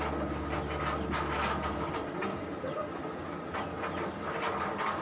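JCB hydraulic excavator working: its diesel engine hums under a run of irregular wooden knocks and clatter as acacia logs are shifted and dropped onto a log truck. The low engine hum eases about one and a half seconds in.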